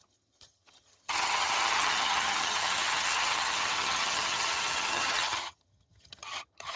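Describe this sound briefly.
Bosch EasyChain cordless mini chainsaw cutting through dry branch wood.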